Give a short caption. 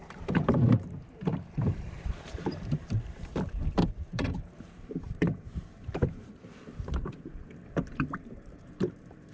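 Rapid, irregular knocks and clicks in a small boat as a hooked small grouper is handled and unhooked. A little past the three-quarter mark they stop suddenly, leaving a steady low rumble.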